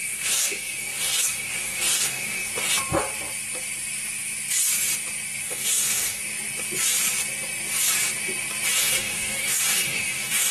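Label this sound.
vegetable peeler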